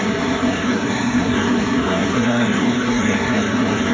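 Electric potter's wheel running at a steady speed, giving a constant motor hum.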